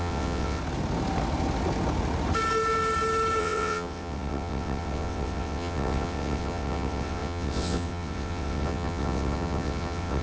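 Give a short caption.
Class 08 diesel shunter's English Electric six-cylinder engine running steadily.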